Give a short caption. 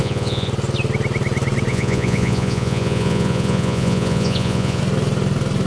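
A small engine running steadily, with a few faint high chirps over it.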